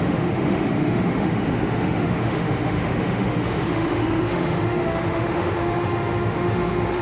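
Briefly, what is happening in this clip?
Hong Kong MTR M-Train (Metro Cammell electric multiple unit) running, heard from inside the carriage.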